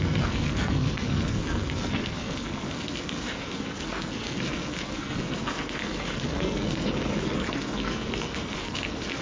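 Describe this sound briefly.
Heavy rain falling steadily, with a dense patter of individual drops striking. Low thunder rumbles swell up several times.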